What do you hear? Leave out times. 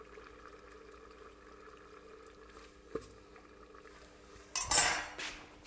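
Light, sparse clicks of tweezers tapping a tennis ball frozen in liquid nitrogen inside a dewar, the ball sounding hard now that the cold has taken its elasticity.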